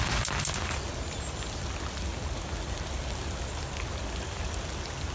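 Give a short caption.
Rain falling on a tarp shelter, with a steady patter and several sharp, loud drop strikes.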